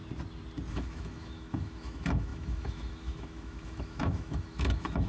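Phillips screwdriver and hands working a screw and clip out of plastic interior trim in an SUV's cargo area: a few sharp clicks and knocks of tool and plastic, most of them about two-thirds of the way in, over a low steady hum.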